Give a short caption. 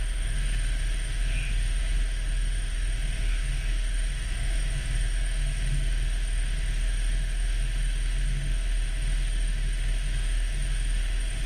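Helicopter running in flight, heard from inside the cabin with the door open. A steady low rotor drone carries a thin, steady high whine above it.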